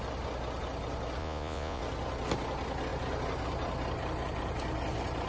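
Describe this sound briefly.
Heavy truck engine idling steadily.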